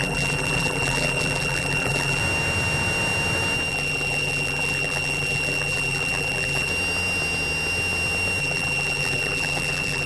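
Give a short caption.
Steady high-pitched electrical whine with faint overtones in a Cessna 172's intercom audio, over a muffled low engine drone while the plane taxis.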